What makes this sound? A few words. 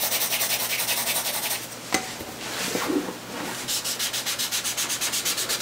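paper rubbing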